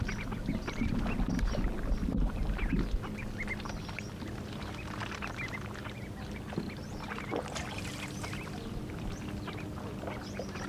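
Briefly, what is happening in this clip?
Domestic ducks quacking and dabbling in shallow water.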